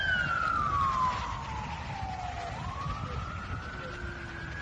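Ambulance siren wailing over a low rumble. One slow wail slides down in pitch over the first few seconds, then climbs again and starts to fall just at the end.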